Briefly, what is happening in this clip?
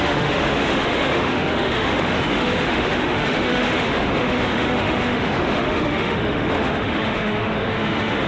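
Motor and spinning propeller of a radio-controlled model airplane in flight, heard from a camera mounted on the plane: a loud, steady drone mixed with wind rushing over the microphone. A faint hum sits under the noise.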